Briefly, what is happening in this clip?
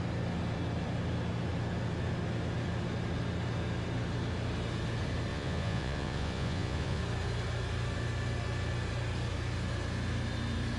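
The PBY-5A Canso's twin radial engines running steadily in flight, a loud, constant drone heard inside the hull.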